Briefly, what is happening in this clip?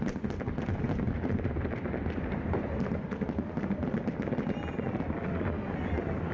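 Aerial fireworks display going off in a continuous barrage: many overlapping bangs and crackles over a steady low rumble, with no pause.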